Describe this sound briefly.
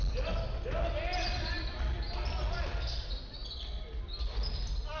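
Basketball game in a gymnasium: a ball bouncing on the hardwood court amid players' movement, with spectators' voices and shouts echoing through the large hall.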